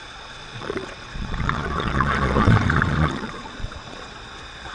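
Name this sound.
water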